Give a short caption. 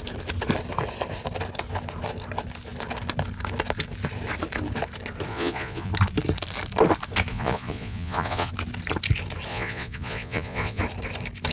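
Close-miked chewing and crunching of sauce-coated fried sweet-and-sour pork (tangsuyuk), a steady run of irregular wet clicks and crunches, with a few chopstick and bowl scrapes.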